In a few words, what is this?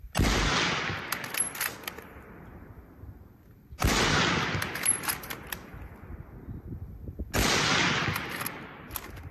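rifle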